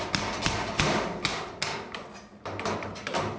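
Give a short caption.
Galvanized sheet steel being knocked and worked into a steel feeder frame with a hammer and by hand.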